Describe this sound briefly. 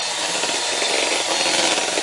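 Electric hand mixer running steadily, its beaters whipping egg whites into foam in a plastic bowl.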